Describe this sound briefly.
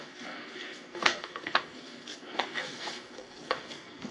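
Gloved hands kneading a raw sausage stuffing in a disposable aluminum foil pan: irregular squishing with crinkles and taps of the foil.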